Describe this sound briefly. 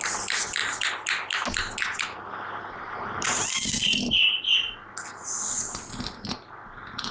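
Close-miked ASMR triggers.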